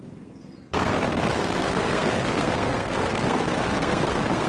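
Loud rushing wind buffeting the camera microphone, cutting in abruptly about a second in and staying loud and ragged.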